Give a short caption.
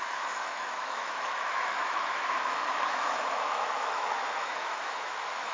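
Steady outdoor hiss with no clear single source.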